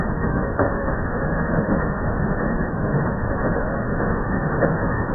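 Fountain water splashing into its basin: a steady, dull rush with the treble cut away.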